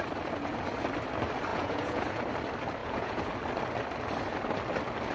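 Rain falling steadily, with one small sharp knock just after the start.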